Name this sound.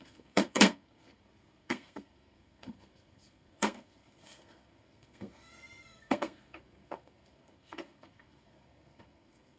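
animal call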